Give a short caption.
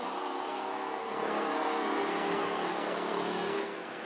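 Demolition derby cars' engines running loud and revving on a dirt track.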